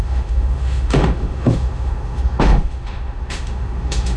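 A 2014 Honda Civic's rear car door being opened and shut to check its fit: a few latch clicks and knocks, with the loudest thud about two and a half seconds in.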